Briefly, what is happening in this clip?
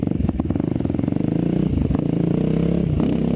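Husqvarna supermoto motorcycle engine heard on board, revving up and down through the gears.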